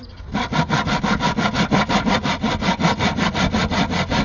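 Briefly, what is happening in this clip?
A saw cutting through wood in long runs of quick strokes, broken by several short pauses.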